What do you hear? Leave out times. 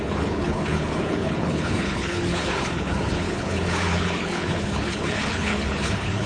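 Small chaff cutter (forage grass chopper) running under load as stalks of grass are fed through it: a steady motor hum under a dense, rough chopping noise with continual crackles as the blades cut the stalks.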